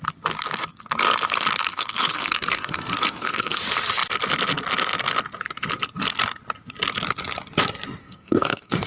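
Plastic packet of gram flour (besan) crinkling and rustling as it is tipped and shaken to pour the flour into a steel bowl, with a few sharper clicks near the end.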